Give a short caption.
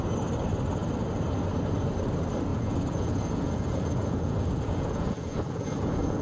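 Sikorsky S-64 Skycrane heavy-lift helicopter hovering low while it takes on water. It makes a loud, steady rotor and twin-turbine noise with a thin, high, steady turbine whine above it.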